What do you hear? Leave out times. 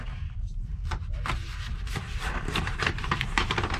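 Utility-knife blade scraping and slicing through a closed-cell foam sound-deadener sheet as it is drawn along the wheel-well sheet metal, with scratchy rustling of the sheet under the hand.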